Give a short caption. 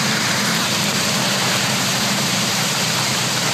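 A honey bee swarm humming, a steady low drone under a constant even hiss.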